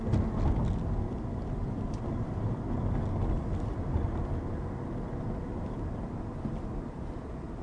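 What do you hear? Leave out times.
Car driving through city traffic heard from inside the cabin: a steady engine and road rumble.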